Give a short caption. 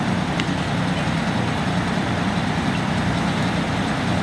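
Fire apparatus diesel engines running steadily under load to drive the aerial ladder and the pumps feeding the water streams.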